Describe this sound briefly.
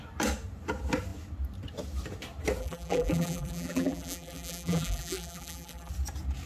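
Glass storage jars and their lids being handled and set down on a counter.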